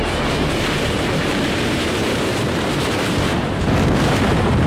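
Loud rushing of freefall wind buffeting the camera microphone during a tandem skydive. It grows louder near the end.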